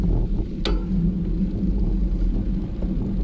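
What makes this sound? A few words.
bicycle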